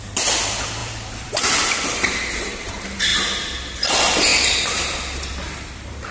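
Badminton rackets hitting a shuttlecock in a fast rally, several sharp hits about a second apart, each ringing on in a large echoing hall. The loudest hit comes about four seconds in, on a jump smash.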